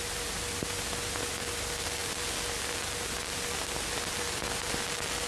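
Steady hiss with a faint held hum and a few sharp crackle clicks, about half a second in and again near the end: the surface noise of an old 1930s film soundtrack, with nothing else audible above it.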